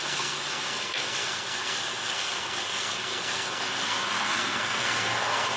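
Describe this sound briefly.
Bideli 2 kg propane drum coffee roaster running mid-roast: a loud, steady mechanical noise of burner, fan and turning drum with a low hum.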